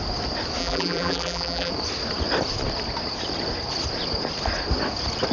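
A steady, high-pitched insect chorus, with a few faint irregular thuds of a horse walking on grass.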